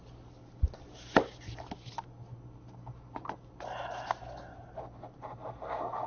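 Hands handling a small cardboard trading-card box: two sharp knocks about a second in, light taps, then cardboard rubbing and scraping from about four seconds on as the box is slid open.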